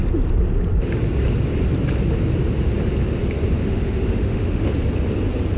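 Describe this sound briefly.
Steady wind rumble on the microphone over water sloshing around an inflatable canoe being paddled on a river, with a few faint knocks.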